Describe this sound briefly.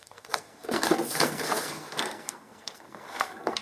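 Paper instruction sheets and a clear plastic packaging tray being handled: rustling and crinkling.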